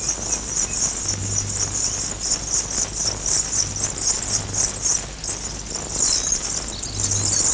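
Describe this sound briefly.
Crickets chirring steadily in a high-pitched, pulsing drone, with a faint low hum and a few light clicks beneath.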